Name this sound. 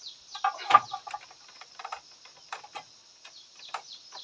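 roof tiles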